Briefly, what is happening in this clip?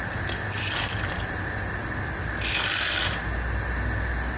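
Dry short pasta pouring from a bag into a ribbed glass tumbler.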